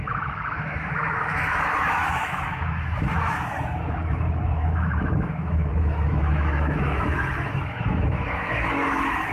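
Street traffic: motorcycle and car engines running on a city road, with a steady low engine hum and vehicles swelling past about one and a half seconds in and again near the end.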